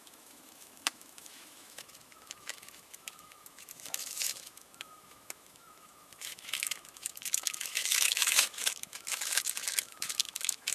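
Plastic wrapper crinkling and rustling as it is handled, in a run of bursts that is loudest about seven and a half to eight and a half seconds in. A faint high chirp repeats steadily underneath.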